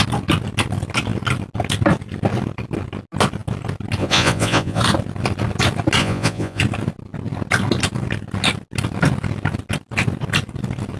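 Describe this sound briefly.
Two people eating roti and chickpea ghugni with their hands, close to the microphone: wet chewing, lip smacks and squelching curry in a rapid, irregular run of small clicks and smacks.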